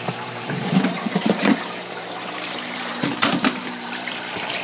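Water spraying from slits in a recirculating hose ring and splashing into a plastic reservoir, over the steady hum of a pump. A few short knocks come about one and a half and three and a half seconds in.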